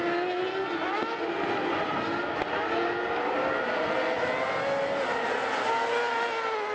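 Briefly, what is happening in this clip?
A pack of kartcross buggies racing, their 600 cc motorcycle engines revving hard. Several engine notes overlap, each rising and falling as the cars brake and accelerate through the corners.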